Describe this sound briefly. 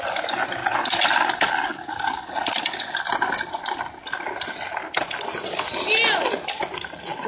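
Plastic tricycle wheels clattering and clicking over concrete, with a small child's high wordless squeals and babble at times.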